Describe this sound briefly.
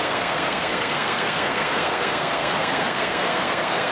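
Heavy storm rain pouring down, a loud steady hiss of downpour.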